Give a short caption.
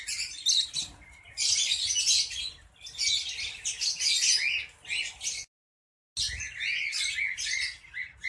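A cage of lovebirds chattering.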